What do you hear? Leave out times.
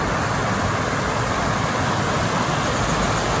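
River water pouring over a low stepped concrete weir.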